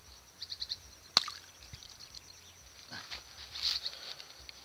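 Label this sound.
bird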